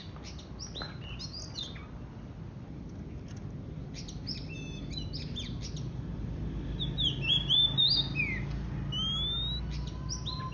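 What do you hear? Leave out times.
Oriental magpie-robin singing: phrases of clear rising whistles and harsher short notes, broken by pauses.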